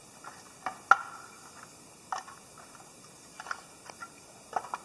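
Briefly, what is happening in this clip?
Pieces of firewood knocking and clunking together as they are handled and stacked: about a dozen irregular wooden knocks.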